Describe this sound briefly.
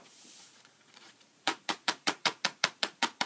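Paper sheet rustling as it is curled into a funnel.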